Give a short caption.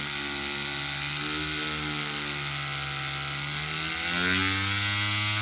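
A handheld rotary tool spinning a Lego Technic model engine's plastic crankshaft and piston at very high speed.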